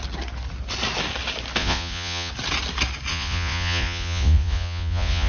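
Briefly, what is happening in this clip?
Thin white paper crinkling and rustling unevenly as a toddler grabs and pulls at it, with a few short clicks.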